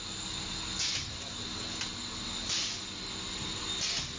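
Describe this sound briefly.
Errepi Vittoria 1600 automatic roll-winding machine running: a steady hum under a high-pitched whine.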